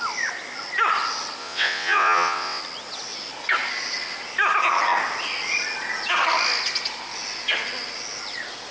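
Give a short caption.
Vervet monkey leopard alarm calls, coming mainly from one monkey.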